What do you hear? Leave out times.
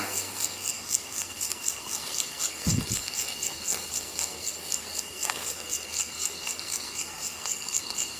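Night insects calling: a steady high trill under a regular, rapidly repeating chirp, typical of crickets. A few sharp clicks and soft thumps break in.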